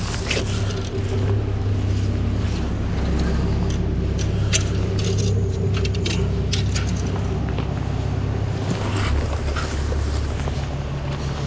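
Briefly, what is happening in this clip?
A steady low rumble with a low hum, overlaid by scattered clicks and rustles from the camera being handled and moved.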